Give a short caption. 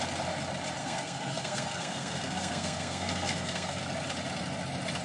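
Kubota DC-70 combine harvester's diesel engine and machinery running steadily with a low, even hum as it cuts rice.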